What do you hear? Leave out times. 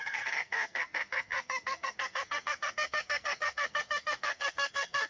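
Female red junglefowl calling: a rising opening note.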